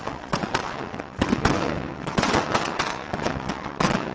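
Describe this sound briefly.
Many fireworks and firecrackers going off at once: a constant din of overlapping sharp bangs and crackling, with rockets bursting overhead.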